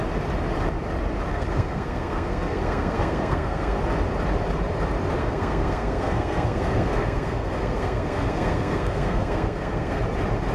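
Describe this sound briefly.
Four Indian Railways diesel locomotives, WDM3D and WDG3A units of ALCO design coupled together and running light with no train, passing at close range: a loud, steady diesel engine drone mixed with the rumble and clatter of wheels on the track.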